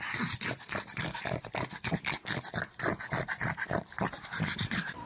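Two pugs play-wrestling, with quick, noisy breaths and grunts, about five or six a second, stopping about five seconds in.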